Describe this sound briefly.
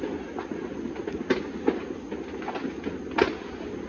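Many distant fireworks and firecrackers going off at once across a city, blending into a continuous crackling rumble.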